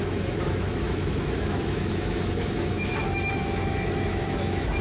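Mercedes-Benz Citaro city bus heard from inside the passenger cabin: steady engine and road rumble as it drives. From about three seconds in a thin high squeal is held for about two seconds, and a short thump comes near the end.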